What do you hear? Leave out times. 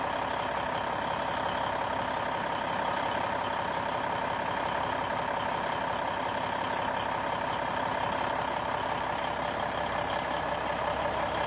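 Cummins N14 inline-six diesel, freshly in-frame overhauled, idling steadily at an even speed.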